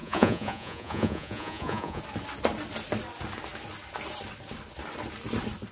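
Chiffon cake batter being folded by hand in a metal bowl: irregular wet squelches and soft slaps, with a few sharper clicks.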